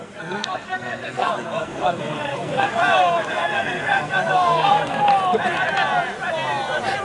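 Several people's voices overlapping: players and spectators around a football pitch talking and calling out at once, with no single clear speaker.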